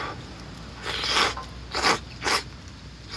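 A person slurping hot curry udon noodles from a bowl: several short slurps about a second apart, the strongest around the middle.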